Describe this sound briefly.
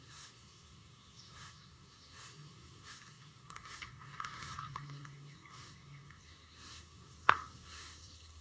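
Cloth rag rubbing glaze over the painted wood of a dresser in runs of quick wiping strokes.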